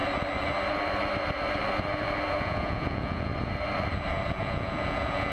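Electric motor and propeller of a battery-powered model aircraft heard from a GoPro mounted on it in flight: a loud, steady whine over an irregular low rumble of wind on the microphone.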